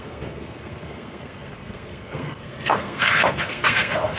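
A spoon clinking and scraping against a metal wok and plate while food is dished up: a few sharp clicks and knocks about two and a half seconds in, after a quiet start.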